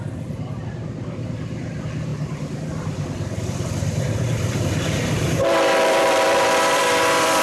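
CSX diesel-electric locomotive approaching, its engine rumble growing louder. About five and a half seconds in, its air horn begins a long blast of several tones sounding together.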